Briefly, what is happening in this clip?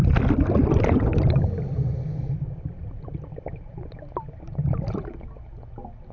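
Underwater scuba breathing heard through the camera housing.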